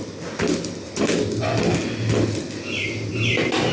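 A slotted spatula scraping and tapping on toasting bread and an iron tawa as ghee is spread over it, in a few short scrapes and soft clicks. Brief bird chirps come in near the end.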